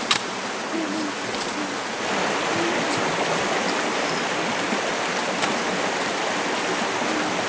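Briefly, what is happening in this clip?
Steady rushing of a flowing stream, with a few short sharp knocks over it.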